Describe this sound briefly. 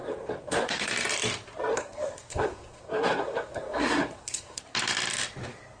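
Hard plastic K'nex pieces clicking and rattling against each other as hands fit rods, connectors and gears into a whisk mechanism, in about seven short clusters of clicks with pauses between.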